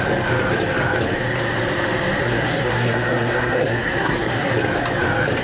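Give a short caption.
Steady rushing noise of a high-flame gas wok burner, with food sizzling and a metal ladle scraping and stirring it around the wok.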